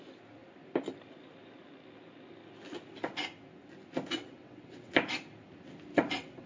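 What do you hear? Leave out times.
Chef's knife chopping bacon strips on a wooden cutting board: a couple of single knocks.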